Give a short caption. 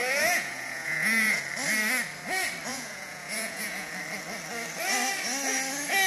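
Small nitro (glow-fuel) engines of radio-controlled monster trucks running hard, their high-pitched buzz revving up and down in quick, wavering rises and falls as the trucks are driven.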